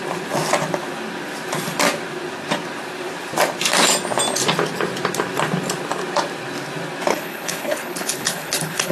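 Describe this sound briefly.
Irregular clicks, taps and knocks of small tools and alternator rotor parts being handled on a wooden workbench during slip-ring work.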